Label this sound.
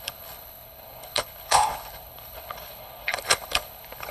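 cassette recorder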